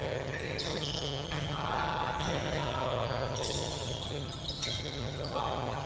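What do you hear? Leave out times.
A basketball being dribbled and bounced on a hardwood gym floor during a game, with players' voices calling out, all echoing in a large gym.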